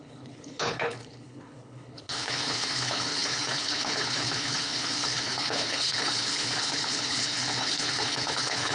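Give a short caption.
Almonds frying in hot oil in a pan.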